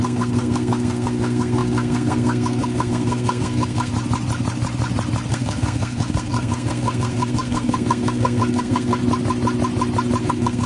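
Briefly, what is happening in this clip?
Industrial Roots blower running with a steady hum.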